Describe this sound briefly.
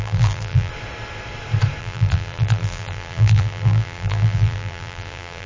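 Typing on a computer keyboard: irregular runs of key clicks with a dull knock under each stroke.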